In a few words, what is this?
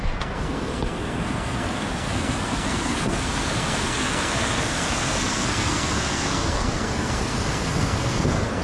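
wind noise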